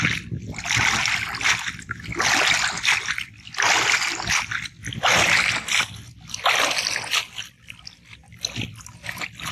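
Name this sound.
water splashing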